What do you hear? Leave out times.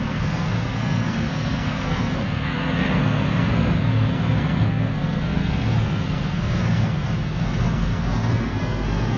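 Diesel engine of a JCB loader running steadily as it works, loading silage into a tractor-drawn feed mixer wagon.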